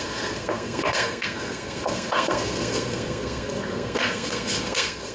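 Paper flour bag crinkling as flour is poured from it into a stainless steel mixing bowl: a string of short crinkles and rustles, most of them in the first two-thirds.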